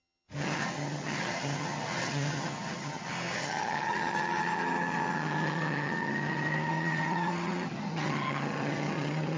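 Car engine running and revving, its pitch rising and falling, coming in suddenly about half a second in. A high steady squeal rides over it from about three and a half to seven and a half seconds in, and the whole sound fades out near the end.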